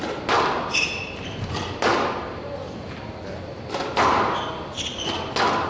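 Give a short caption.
Squash rally.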